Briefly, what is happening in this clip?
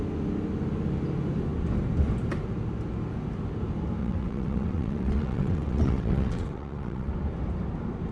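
Car engine and road noise heard from inside the cabin at city speeds.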